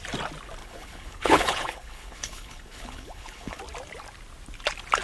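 Lake water sloshing and splashing as a landing net holding a carp is worked in the margin by hand, in several short bursts, the loudest a little after a second in and more near the end.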